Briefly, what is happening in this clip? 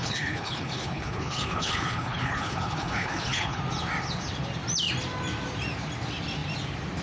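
Small birds chirping and tweeting in many short high calls, scattered irregularly, over a steady low background hum.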